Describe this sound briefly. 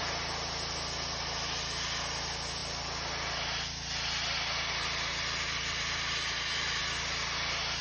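Airbrush spraying Alclad aluminum lacquer paint through netting onto a crankbait: a steady hiss of air and paint over the steady hum of the air compressor.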